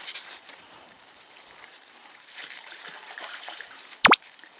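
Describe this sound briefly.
Water sloshing and trickling, with scattered light crackling and rustling.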